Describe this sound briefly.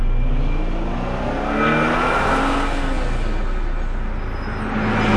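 Two cars passing by, one after the other.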